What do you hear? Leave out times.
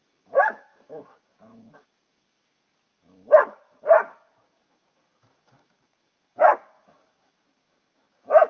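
Large black dog barking repeatedly.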